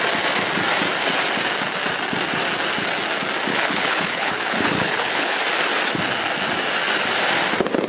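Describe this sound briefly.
Aerial fireworks display: a dense, continuous barrage of shell bursts and crackling stars.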